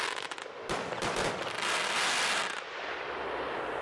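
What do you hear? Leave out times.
Consumer compound firework battery (the VuurwerkTotal Partyraiser) firing continuously, shot after shot launching and bursting overhead.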